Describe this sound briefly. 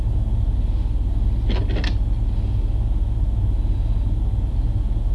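A steady, loud low rumble runs throughout, with a few brief faint clicks.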